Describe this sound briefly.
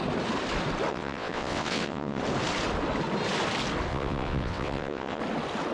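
River current rushing steadily.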